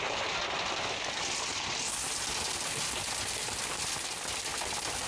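Hail pelting a wooden deck and patio furniture: a dense, steady rattle of countless small impacts, growing sharper and brighter about two seconds in.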